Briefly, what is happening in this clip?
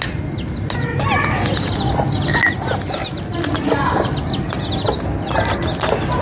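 Chickens clucking, with many short high peeping calls throughout and a few sharp taps on the concrete scattered through.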